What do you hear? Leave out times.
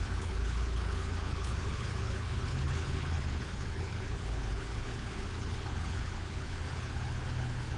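Engines of a convoy of police vans and cars, a steady low rumble with general traffic noise.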